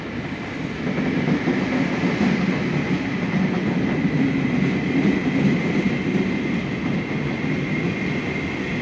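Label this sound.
passenger train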